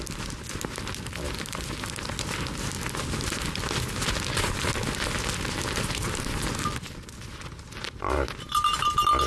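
Reindeer herd moving on snow: hooves crunching and many sharp small clicks from their feet. About two-thirds through the sound changes abruptly and several short reindeer grunts follow, one with a higher buzzing tone.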